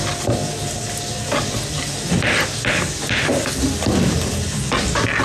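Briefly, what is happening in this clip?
Knife cutting food on a board.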